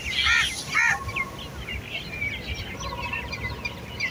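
A bird calling three times about half a second apart, each call a harsh arched note, followed by faint high chirping of small birds.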